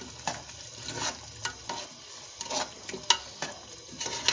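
A metal spoon stirring potato chunks and chicken in a steel pot of frying curry masala: irregular clicks and scrapes of the spoon against the pot over a low sizzle.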